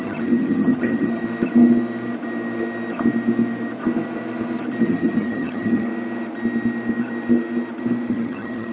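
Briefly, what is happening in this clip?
Prusa RepRap 3D printer laying down the crosshatched infill of a small square part, its stepper motors whining in short tones that keep changing pitch as the print head darts back and forth. A faint steady high whine runs underneath.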